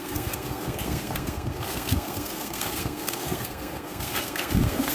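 Honeycomb kraft-paper packing wrap rustling and crinkling as it is handled and pulled out of a cardboard box, an irregular run of small crackles.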